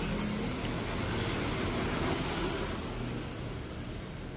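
Road traffic passing close by: a steady rumble of engines and tyres that eases off a little toward the end.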